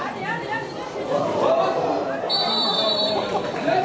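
Voices of players and onlookers call out and talk over each other. About halfway through, a referee's whistle sounds one long blast, held for more than a second.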